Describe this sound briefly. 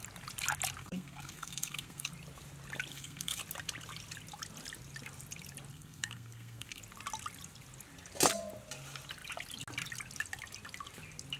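Water running from a hose into a metal basin while skinned snake meat is washed by hand, with splashing and squelching strokes.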